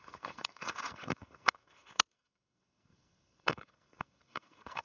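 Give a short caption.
Clip-on microphone being handled and unclipped from clothing: close rustling and scraping with sharp clicks and knocks.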